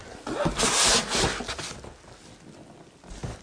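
Cardboard packaging being handled as a tripod wrapped in a plastic bag with foam end blocks is slid out of its box. There are a few light knocks at first, then a scraping rustle about half a second in, followed by softer handling noise.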